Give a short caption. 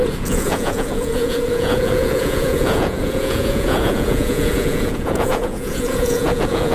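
Electric go-kart's motor whining at speed.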